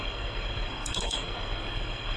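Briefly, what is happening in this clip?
Computer mouse clicks while picking and opening a file.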